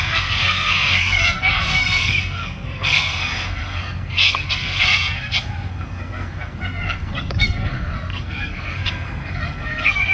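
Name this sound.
birds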